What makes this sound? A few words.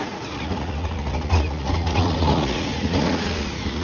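race car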